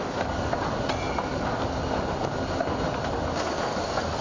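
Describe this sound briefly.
Modern sawmill lumber-handling machinery running.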